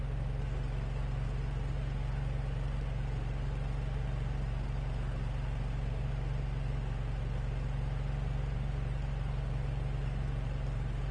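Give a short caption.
An engine idling steadily.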